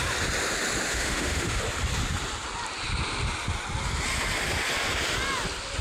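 Small sea waves breaking and washing up on a sandy shore, with wind rumbling on the microphone.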